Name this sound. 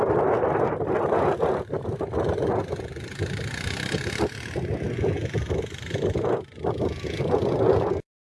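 quad bike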